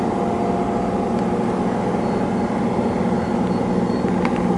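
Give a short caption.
Steady mechanical hum of an indoor appliance or ventilation unit.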